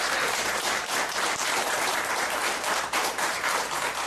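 Audience applauding, a dense clapping of many hands.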